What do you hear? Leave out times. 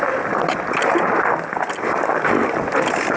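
Mountain bike descending rocky dirt singletrack: tyres rolling over gravel and the bike rattling, with repeated sharp knocks as it hits rocks, and wind buffeting the microphone.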